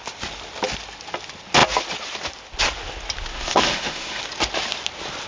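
Firewood branches knocking and clattering together as they are dropped onto a pile: a handful of sharp wooden knocks, the loudest about one and a half, two and a half and three and a half seconds in, with lighter clicks between.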